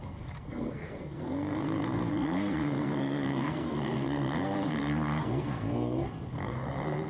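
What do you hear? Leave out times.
Enduro dirt bike engines revving hard, their pitch climbing and dropping with throttle and gear changes as several bikes go past one after another.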